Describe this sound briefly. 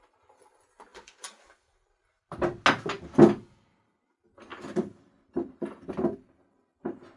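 A heavy championship belt being handled and set onto a wooden shelf: a series of knocks, scrapes and clatters in short clusters.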